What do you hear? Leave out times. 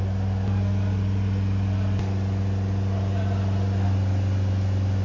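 Diesel engine of a container side-lifter truck running steadily with a low, even hum while it powers the hydraulic lifting arms raising a shipping container onto the trailer.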